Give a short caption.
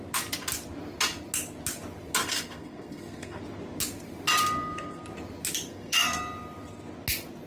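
Pliers and loose metal parts clicking and clanking against a steel PC tower case as it is pulled apart.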